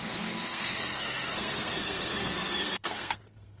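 Cordless drill with a pocket-hole bit boring into a wooden board through a pocket-hole jig. It runs steadily and stops suddenly about three seconds in.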